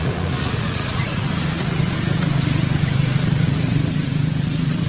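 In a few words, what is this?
vehicle engine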